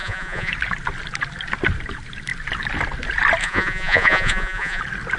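Water splashing and sloshing, with irregular small knocks through it; it cuts off suddenly near the end.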